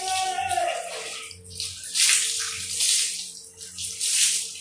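Pencil scratching across drawing paper in a run of short strokes, each a brief dry hiss, over a steady low background hum.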